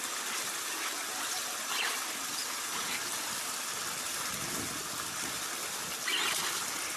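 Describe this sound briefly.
Shallow stream running and trickling over rocks, a steady wash of water.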